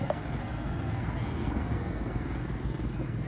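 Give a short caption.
Steady outdoor street noise, mostly road traffic.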